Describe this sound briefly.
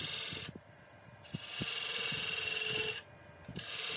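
Wood lathe running steadily with an ash table-leg blank spinning, broken by repeated short scratching hisses as a pencil is touched to the turning wood to mark its high and low spots.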